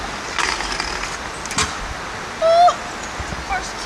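Two sharp clacks of a stunt scooter's aluminium deck and wheels hitting the pavement about a second apart, followed near the end by a brief high-pitched call.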